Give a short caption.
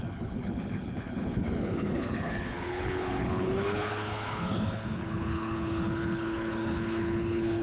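Propeller engine of a Zero fighter in flight, its pitch sliding up and down as the plane passes and turns.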